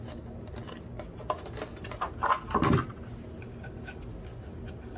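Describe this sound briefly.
Handling noises from a Morakniv Kansbol fixed-blade knife and its plastic sheath.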